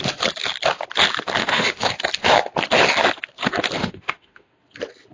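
Foil trading-card pack wrapper being torn open and crinkled by hand: a dense run of crackling for about four seconds, then a few faint rustles.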